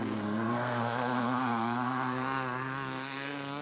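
Class 9 off-road race buggy engine running hard through a dirt curve, its pitch wavering up and down with the throttle, then fading a little near the end as it moves away.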